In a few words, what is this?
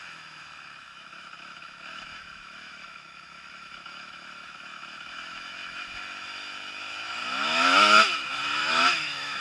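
motorcycle engine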